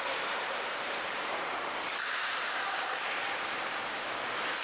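Steady, loud din of a hockey arena during play: a continuous wash of crowd noise with no single sound standing out.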